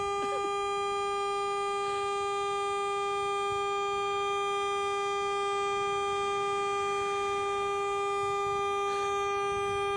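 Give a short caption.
Car horn sounding in long, steady blasts as a dog in the driver's seat leans on the steering wheel: a few soft knocks.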